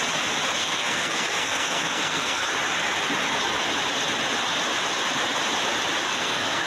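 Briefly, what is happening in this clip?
Floodwater rushing in a loud, steady rush.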